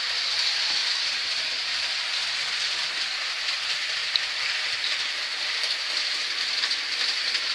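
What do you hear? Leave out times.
Model trains running on the layout's track.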